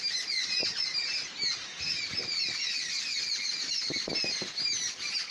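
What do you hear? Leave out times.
A flock of crows calling harshly in a dense, nonstop chorus as they mob an owl.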